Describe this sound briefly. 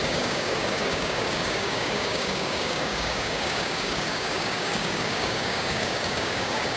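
Three-rail O-gauge model trains running past close by: a steady rolling rumble and hiss of metal wheels on the track.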